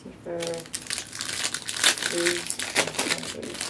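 Trading-card pack wrappers crinkling as hobby packs are handled and opened: a dense run of crackles that starts about half a second in and goes on until near the end.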